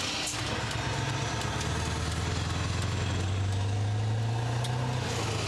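Scania 164L 480's 15.6-litre V8 diesel heard from inside the cab, pulling away and driving under load with a steady low drone. The drone dips briefly about a second in and again near the end.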